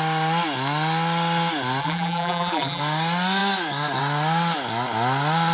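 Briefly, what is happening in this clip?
Small two-stroke chainsaw cutting into the trunk of a large albizia tree. Its engine pitch rises and falls over and over as the chain works in the cut.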